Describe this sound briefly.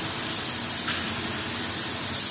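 Rubber profile extrusion and vulcanization line running steadily: a continuous hiss over a low machine hum.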